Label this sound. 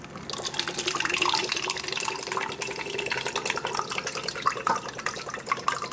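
liquid pouring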